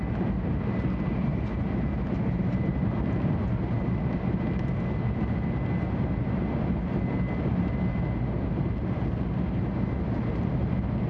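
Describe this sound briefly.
Series 700-7000 Railstar Shinkansen heard from inside the passenger car while running: a steady low rumble from the wheels and running gear.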